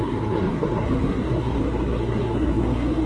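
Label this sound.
car engine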